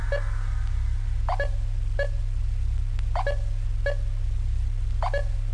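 Stripped-down techno passage: a sustained deep bass hum under a throbbing low pulse, with sparse short clicky blips dotted over it.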